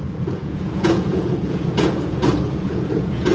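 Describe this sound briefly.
JCB loader's diesel engine running steadily while its feeder bucket feeds out fodder beet, with about five irregular knocks and clatters from the bucket.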